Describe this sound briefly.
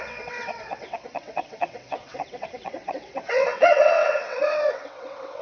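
Game roosters crowing.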